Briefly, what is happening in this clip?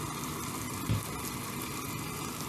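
Onion and tomato frying in oil in a clay pot, a steady sizzle as a wooden spoon stirs them.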